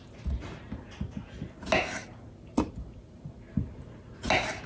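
Kitchen knife cutting small red potatoes in half on a wooden cutting board: a few separate sharp knocks as the blade goes through and hits the board, with softer handling taps between.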